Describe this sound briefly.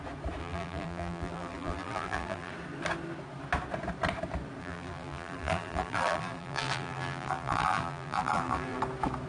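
Small crosshead screwdriver undoing the screws of a laptop's plastic RAM door: irregular light clicks and taps of the tip against the screw heads and the casing.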